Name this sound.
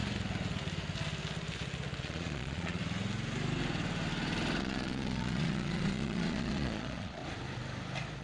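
motorcycle engine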